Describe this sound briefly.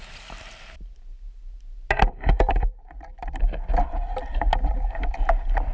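Water noise heard through an underwater camera while a spearfisher swims with a speargun: a steady deep rumble with spells of gurgling, sloshing water movement, and several sharp clicks and knocks.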